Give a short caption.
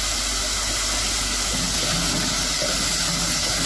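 Diced green apple sizzling in a hot stainless steel pot, a steady hiss, with the spatula stirring and lightly knocking against the pot now and then.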